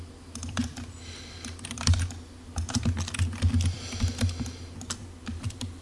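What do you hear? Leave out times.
Computer keyboard keys tapped in quick, irregular strokes as shortcut keys are pressed one after another.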